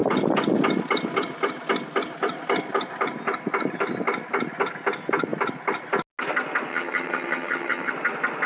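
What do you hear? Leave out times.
Yanmar TF150 single-cylinder horizontal diesel running steadily, belt-driving a water pump, with a regular knocking beat.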